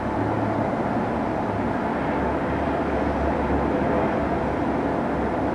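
Fire apparatus diesel engines running with a steady low rumble, slightly louder in the middle; no siren sounding.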